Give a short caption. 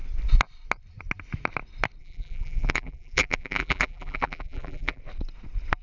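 Irregular clicks, knocks and rustling of handling noise, with a low rumble underneath: a body-worn camera jostled as the angler works a spinning rod and reel and moves on a dry grassy bank.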